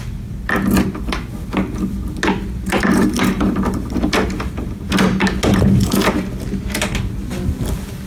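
A series of irregular knocks and thuds in a small room, the loudest about five and a half seconds in.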